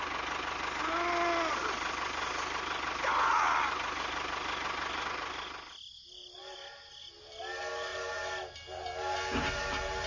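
A steady engine-like running noise. Then, after a brief drop about six seconds in, a steam locomotive whistle sounds several chord-like blasts in a row, with a low rumble beneath the later ones.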